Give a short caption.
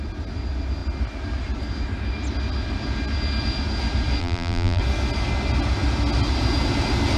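Freight train hauled by Pacific National NR class diesel-electric locomotive NR37 with TT113 behind, approaching and passing close by: a low engine rumble with a steady hum grows louder as it nears.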